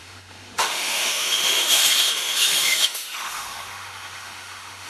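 Electric compound mitre saw starting up about a second in and cutting through a piece of hardwood moulding for about two seconds, then the blade winding down with a falling whine.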